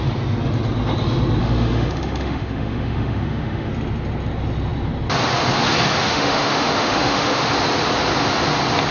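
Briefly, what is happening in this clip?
Vehicle engine running with a steady low rumble as heard from inside the cab.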